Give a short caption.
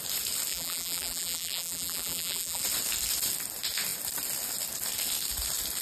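Water spraying from a garden hose onto a freshly poured concrete slab.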